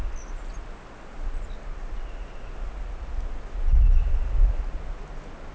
Soundscapes > Nature
Bear slurping from mud puddle
Yup, a Coastal Brown Bear slurping up a drink from a mud puddle at Silver Salmon Creek, Alaska
Bear, Animal, Eating